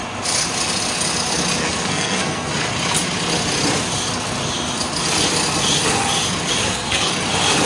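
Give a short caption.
Motor-driven wood lathe running, with a hand-held chisel cutting a spinning wooden spindle: a steady, rough cutting noise over the low hum of the motor.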